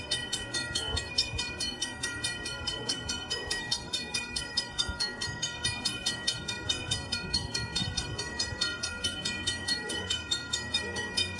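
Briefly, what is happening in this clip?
Railroad crossing warning bell ringing on and on in a rapid, even ding.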